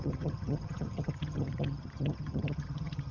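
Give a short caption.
A vehicle engine running steadily as it moves along the road.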